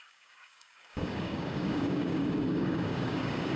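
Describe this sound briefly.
Wind buffeting a body-worn camera's microphone, a steady rumbling noise.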